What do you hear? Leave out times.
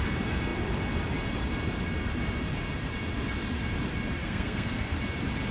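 Freight train cars, tank cars and covered hoppers, rolling past: a steady rumble of steel wheels on rail with clickety-clack over the joints and a faint high steady ring.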